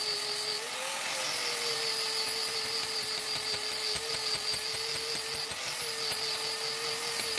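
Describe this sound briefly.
Handheld angle grinder grinding the steel edge of a khara (sacrificial chopper), sharpening it. A quick run of sharp taps comes first.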